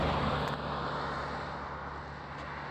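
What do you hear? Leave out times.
Motor vehicle passing close by.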